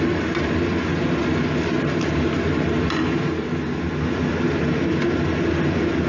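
Stir-fry of chicken, tofu and salted greens simmering in liquid in a wok over a steady low kitchen hum, with three short knocks of a wooden spatula against the pan in the first three seconds as it is stirred.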